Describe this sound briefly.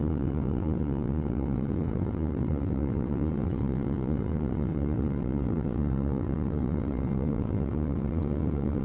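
Steady cabin noise of an Airbus A321-200 in flight, a loud, even rush of engine and airflow noise heard from inside the cabin, with a low steady hum under it.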